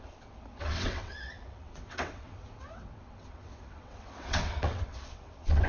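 A few sharp knocks and thumps indoors, the loudest near the end, with a brief high squeak about one and a half seconds in, over a low steady hum.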